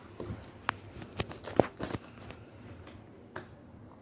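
Plastic interlocking toy bricks clicking and knocking as pieces are handled and pressed together: about half a dozen short sharp clicks, the loudest a little under two seconds in.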